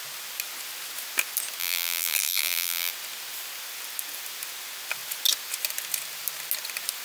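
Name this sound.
circuit board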